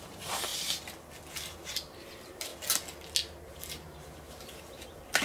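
Cardboard motherboard box being handled and opened: a brief scrape or rustle of cardboard, then a few light clicks and taps as the box is stood up and its top flap is pried open.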